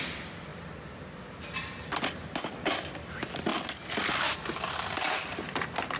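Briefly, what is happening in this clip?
Plastic toolbox being handled and opened.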